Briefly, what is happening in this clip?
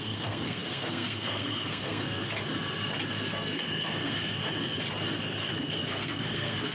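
Old 24 HP horizontal diesel engine running steadily under load with its heavy flywheels turning, belt-driving an atta chakki flour mill. Its rapid, even beat runs over a low hum, with a high whine above it.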